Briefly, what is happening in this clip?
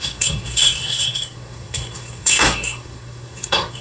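Small toy cowbell being shaken and knocked about by an African grey parrot, giving irregular metallic clinks and short rings, a dozen or so strikes.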